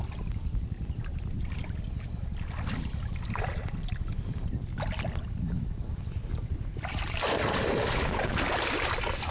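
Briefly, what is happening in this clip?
Water splashing and sloshing as a bamboo cone-shaped fish trap is plunged into shallow water and a hand gropes about inside it for fish, in irregular bursts.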